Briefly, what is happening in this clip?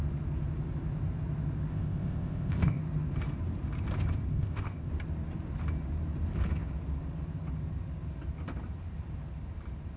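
Volvo FH 500 truck driving.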